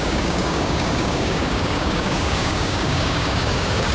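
Waterfall cascading over rock right at the microphone: a loud, steady rush of falling and splashing water that cuts off suddenly near the end.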